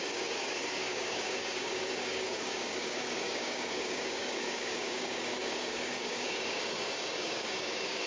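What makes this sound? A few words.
vacuum cleaner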